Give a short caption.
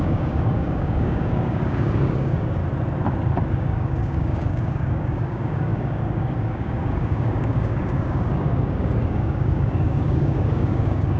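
Steady low engine hum with wind and road noise from riding on a motorbike through light street traffic.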